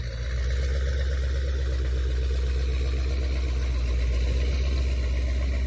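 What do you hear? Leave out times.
Modified Jeep Grand Cherokee Trackhawk's supercharged 6.2-litre V8 idling and creeping at low speed with a steady deep exhaust note.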